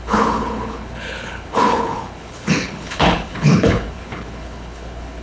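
Two strained grunts of a man lifting a heavy porcelain toilet, then a few sharp knocks, the loudest a little over two and a half seconds in, as the toilet is lowered and bumps down over its floor bolts.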